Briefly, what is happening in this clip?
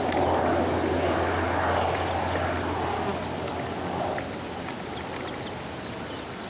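Agricultural spray plane flying past.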